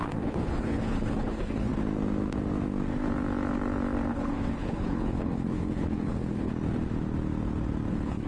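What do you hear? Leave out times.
KTM 200 Duke's single-cylinder engine through an aftermarket Akrapovic exhaust, running hard at speed in a top-speed run.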